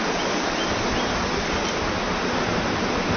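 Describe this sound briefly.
Shallow creek water running over rocks: a steady, even rush of flowing water.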